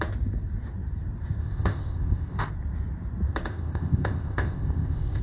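Light metal clicks and taps, about a dozen at irregular intervals, from a turret presser feet assembly on an industrial sewing machine being adjusted by hand, over a low steady hum. The sharpest click comes near the end.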